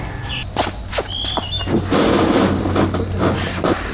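Blanched green beans being handled and spread out on wire-mesh drying screens: a few sharp clicks and knocks, then about a second of rustling with more clicks.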